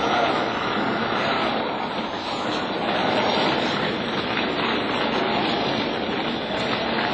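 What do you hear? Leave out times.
A model railway diesel shunter's small electric motor whines as it hauls a short train of open wagons and a brake van along the track. The whine wavers in pitch over a steady rolling rattle of wheels on the rails.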